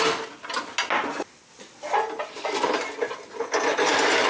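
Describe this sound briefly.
Rusted pressed-steel Tonka toy crane handled on a wooden bench: its wheels roll and its loose metal parts clink, rattle and scrape in irregular bursts with short pauses.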